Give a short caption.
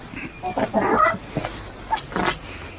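Chickens clucking.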